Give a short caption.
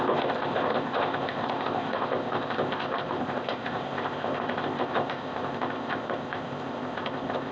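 Rain falling steadily, a dense patter of drops ticking in quick succession.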